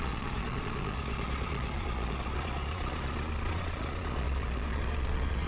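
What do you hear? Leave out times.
Old Land Rover Series-type 4x4 with a canvas top: its engine working hard as it climbs a steep, rocky dirt track, passing close by and pulling away uphill.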